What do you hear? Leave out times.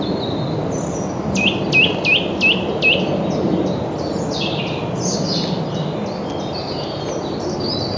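Woodland birdsong: several birds singing and calling.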